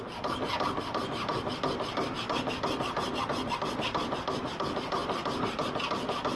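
Hand file being worked back and forth over the metal of an MG overdrive planet gear carrier in quick, even strokes, dressing down a dented spot on the housing.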